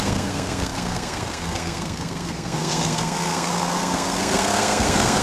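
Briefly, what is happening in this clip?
Vintage oval-track race car's engine at racing speed, recorded on board: its pitch climbs on each straight and drops as the driver lifts for the turns, four climbs in all.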